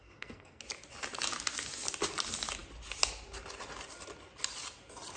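Pleated paper cupcake liner crinkling faintly as it is folded and pressed flat onto a sheet of paper, in an irregular series of small crackles and ticks.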